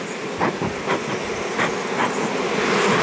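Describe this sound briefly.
Honeybees humming around an open hive.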